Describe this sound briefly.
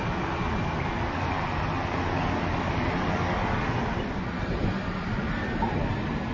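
Steady rush of wind on the microphone with the drone of the pusher propeller, driven by the Geiger HPD20 electric motor of an Aeros ANT electric trike in flight.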